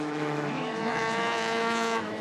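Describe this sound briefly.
Race car engines running at speed around an oval track, their pitch rising and falling again and again as the cars accelerate out of the turns and pass by.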